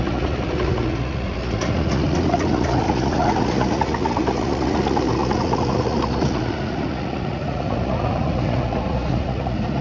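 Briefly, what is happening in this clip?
Diesel engine of heavy earthmoving machinery running continuously.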